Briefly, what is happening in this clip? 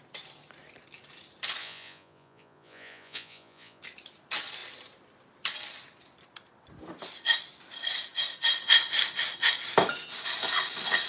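3D-printed PLA plastic corn kernels clattering into a stainless steel saucepan, dropped in handfuls as they are broken off a toy cob.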